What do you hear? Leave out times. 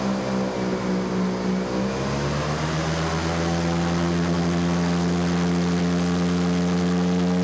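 Airboat engine and propeller running steadily.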